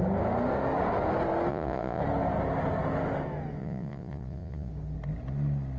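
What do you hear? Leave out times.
Off-road 4x4 SUV engine running steadily at low revs.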